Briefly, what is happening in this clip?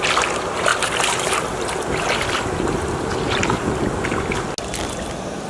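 Shallow muddy water sloshing and splashing as a person wades barefoot and gropes by hand for fish, with sharp splashes at irregular moments.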